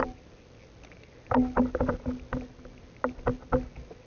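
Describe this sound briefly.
Knocks and clatter on a plastic kayak while a small fish is reeled in and lifted alongside.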